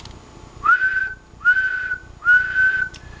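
A person whistling three short, steady notes of the same pitch, each rising briefly at its start, into a ham transceiver's microphone. The whistle serves as a test tone to drive the single-sideband transmitter to full power into a dummy load.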